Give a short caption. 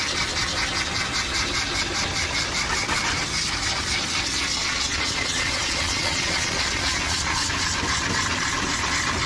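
Recirculating dog-bathing system running steadily: its pump motor drives shampoo water through a hose nozzle that sprays into a wet dog's coat.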